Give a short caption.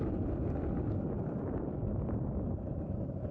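Longboard wheels rolling fast over coarse asphalt, a steady rolling noise, with wind buffeting the microphone.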